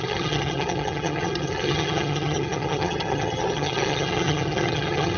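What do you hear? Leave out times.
A boat's engine idling steadily and evenly.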